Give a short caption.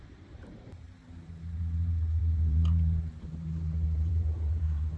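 Low, loud rumble of jet aircraft engines at the airport.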